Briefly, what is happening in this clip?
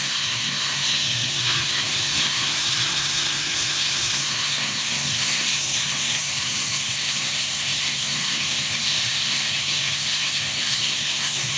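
High-speed dental air-turbine drill cutting out amalgam (mercury) fillings, a high whine that wavers in pitch as the bur bites, over the steady hiss of the high-volume suction and water spray.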